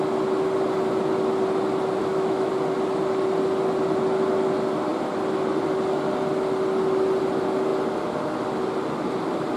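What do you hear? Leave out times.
EF81 electric locomotive humming steadily at close range: a constant mid-pitched tone over an even mechanical whir, with no change in speed or pitch.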